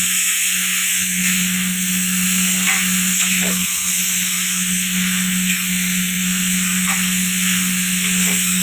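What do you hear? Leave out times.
Onions, tomatoes and garlic sizzling in a shallow metal tawa over a gas burner, with a metal spatula scraping and tapping the pan now and then as the pieces are stirred and turned. A steady low hum runs underneath.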